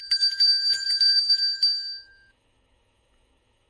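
A pub's last-orders bell rung rapidly for about two seconds: a quick run of strikes that then rings on briefly and fades out about halfway through.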